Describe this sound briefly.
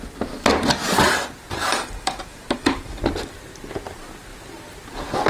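Handling noise from the opened plastic housing of a Creative D100 Bluetooth speaker: irregular clicks, knocks and short scrapes as it is turned over and set down on a tabletop.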